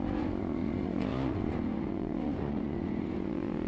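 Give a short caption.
Honda CRF300L's single-cylinder engine running hard, the revs rising and falling with the throttle. There is a constant clatter from the bike over rough dirt, with a few sharp knocks scattered through.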